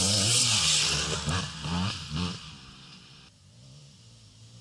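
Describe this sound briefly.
Gas Gas EC 250 two-stroke enduro motorcycle engine revving up and down under riding, heard up close from a camera on the bike.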